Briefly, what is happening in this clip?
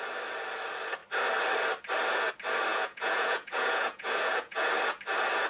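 Albrecht AE6199 CB radio hissing with static from its speaker, the squelch turned fully down on empty channels.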